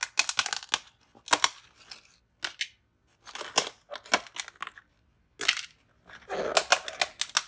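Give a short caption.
Thin clear plastic food-container lids being pried off and handled, giving irregular sharp crackles and snaps of flexing plastic.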